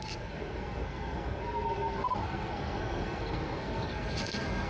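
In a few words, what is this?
camera shutter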